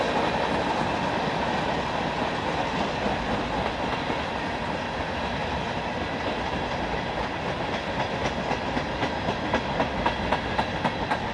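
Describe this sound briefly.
Norfolk Southern freight train rolling past, a steady rumble and rattle of railcars on the track.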